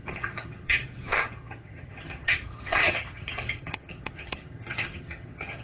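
Plastic toy packaging being pulled and torn open by hand: irregular crackles and sharp clicks, with the loudest crinkling tears about a second and a half and three seconds in, and a run of quick small clicks around three and a half to four and a half seconds in.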